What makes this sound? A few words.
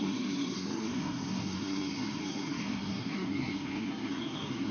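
electric motor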